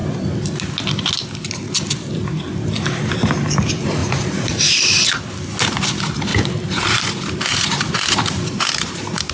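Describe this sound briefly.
Irregular clicks, ticks and scrapes of a Neutrik XLR connector being handled: its metal shell and rubber boot are unscrewed and screwed back together by hand, with a thread the maker suspects got a little cross-threaded.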